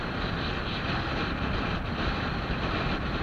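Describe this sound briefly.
Steady wind rush on the microphone and road noise of a vehicle driving along a highway.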